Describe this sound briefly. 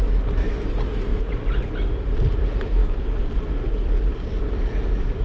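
Riding noise from a bicycle on a rough paved path: a steady rumble of tyres rolling and wind on the microphone.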